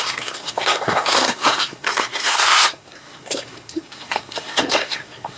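Crinkling and rustling of a waxy-coated fabric hanging organizer and its drawstring bag as the folded organizer is pulled out and opened up, in a run of irregular scrunches. The loudest and longest comes about two seconds in.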